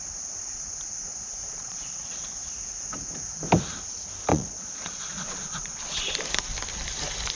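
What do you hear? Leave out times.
A steady, high-pitched chorus of summer insects, unbroken throughout, with a few sharp knocks.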